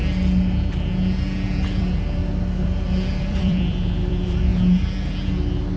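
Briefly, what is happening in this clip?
Engine-driven machinery running steadily during a concrete slab pour, a continuous hum with a strong low tone and no clear change.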